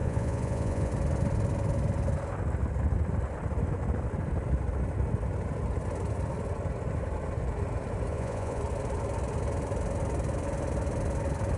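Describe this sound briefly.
Motorized bicycle's engine running while riding, fitted with a fibre-packed muffler.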